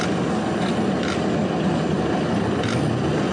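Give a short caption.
A steady low rumble of vehicle-like background noise, with a few faint short clicks scattered through it.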